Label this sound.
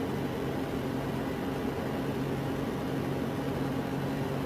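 siren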